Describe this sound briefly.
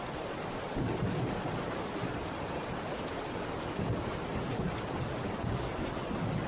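Heavy rain falling steadily, with low rolls of distant thunder rumbling up several times.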